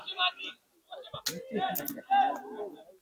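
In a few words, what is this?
speech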